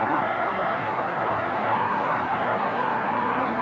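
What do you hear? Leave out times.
Boeing 737-800's CFM56-7B jet engines at taxi idle: a steady rushing noise with a faint low hum underneath.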